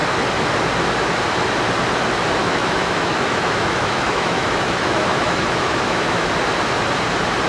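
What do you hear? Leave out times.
Steady industrial machinery noise of a factory floor.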